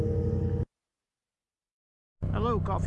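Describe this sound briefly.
Motorcycle engine running while riding along the road, its note rising and falling slightly.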